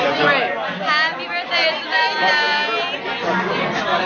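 Several people chattering over one another, with one voice held in a long drawn-out call about two seconds in.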